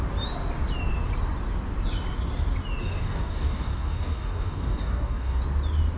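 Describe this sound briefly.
Outdoor ambience of many small birds chirping, short quick falling chirps one after another, over a steady low rumble.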